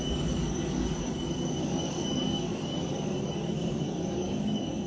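Airliner on the apron: a steady high jet whine over a loud, low rumble. The whine cuts off near the end.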